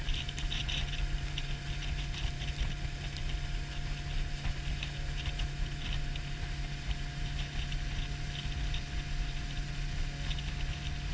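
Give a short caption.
Suzuki outboard motor on a Sea Pro 228 bay boat running at a steady cruising speed: a steady low hum under a continuous rush of wind and water.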